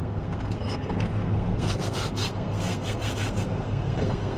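Aerosol penetrant spray hissing in several short spurts onto rusted exhaust bolts, in two quick groups near the middle, over a steady low hum.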